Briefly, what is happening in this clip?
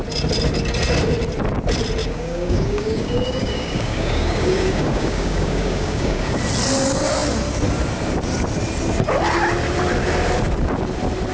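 Garbage truck's engine and hydraulic packer working a wet load in the hopper: a steady low rumble with a whine that wavers up and down in pitch, and scattered metal clicks, knocks and creaks.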